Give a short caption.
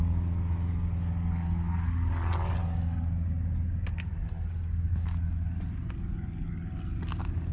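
An engine idling with a steady low hum.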